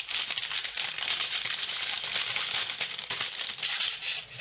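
Crinkling and rustling of a clear plastic sleeve and a stack of iridescent embossed paper sheets being handled, a dense crackle that eases briefly about four and a half seconds in.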